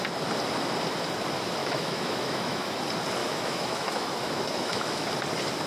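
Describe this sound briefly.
Sea wash and wind around a small open fishing boat: a steady noisy rush of water against the hull and wind on the microphone.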